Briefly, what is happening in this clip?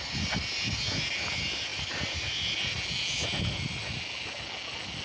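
Walking noise on a wet dirt path: irregular low rumbling and scuffing from footsteps and a handheld microphone on the move, with scattered small clicks.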